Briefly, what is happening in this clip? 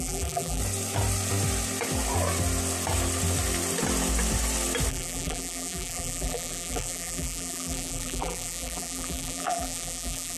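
Nakima (edible orchid flower buds) sizzling in hot mustard oil with a fried onion-tomato masala in a wok, with a spatula stirring and scraping the pan and clicking against it now and then.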